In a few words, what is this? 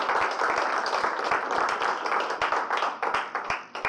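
audience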